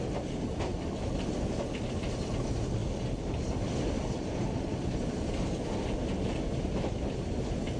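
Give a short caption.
BR Standard Class 9F 2-10-0 steam locomotive running at speed, heard from a camera on its side: a loud, steady rumble of the engine and its wheels on the rails, with wind on the microphone.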